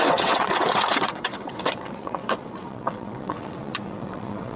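Plastic takeout container being forced open: dense crackling and crinkling of the clear plastic lid for about the first second, then a few separate clicks and snaps as the lid comes free.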